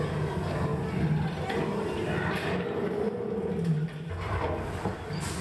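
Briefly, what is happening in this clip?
Expedition Everest roller coaster train running along its track through the dark mountain interior, a loud continuous rumble with riders' voices mixed in.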